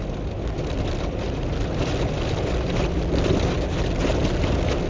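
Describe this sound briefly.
Four-wheel-drive vehicle driving slowly over a rough, rocky dirt track, heard from inside the cab: a steady low engine hum with frequent rattles and knocks from the bumpy ride.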